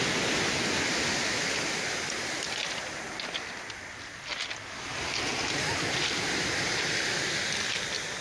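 Sea surf washing on a pebble beach, swelling and easing, with scattered sharp clicks of pebbles knocking together.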